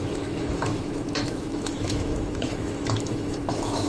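Wooden spatula stirring chicken pieces through thick sauce in a metal wok: soft squelching, with about five sharp clicks as the spatula knocks against the pan. A steady low hum runs underneath.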